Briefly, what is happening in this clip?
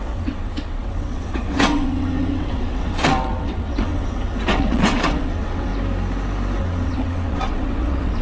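IHI IS-30GX mini excavator's engine running steadily while it digs, with about five sharp knocks from the bucket and arm working the soil.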